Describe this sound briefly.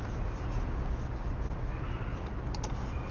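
A few faint computer mouse clicks over quiet room hiss.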